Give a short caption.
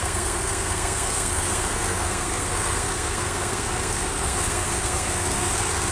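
Boat engine running steadily, a constant low drone heard on board.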